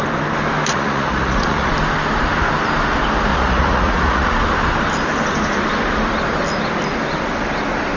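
Steady rush of flowing river water around a wading angler, with a low engine rumble of passing road traffic underneath and a few faint, short high chirps.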